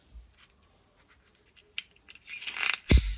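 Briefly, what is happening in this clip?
Sharp plastic clicks and snaps from a handheld flavour-capsule-ball applicator being worked.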